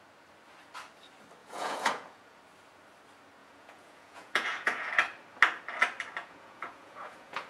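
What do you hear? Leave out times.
Clicks, knocks and a short scrape of hardware and a wooden featherboard being handled and fitted on a router table.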